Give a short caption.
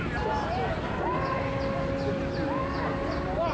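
Open-air ambience at a rugby ground: distant voices of players and spectators shouting and calling.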